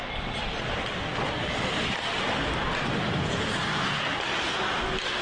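Steady noisy din of an ice hockey game in a rink: skates scraping the ice and spectators' noise, with a few sharp clicks from sticks and puck.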